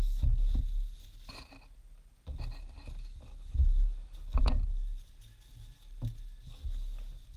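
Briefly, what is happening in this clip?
White foam packing wrap rustling and a cardboard mailer being handled as a wrapped item is lifted out, with scattered knocks on a wooden table.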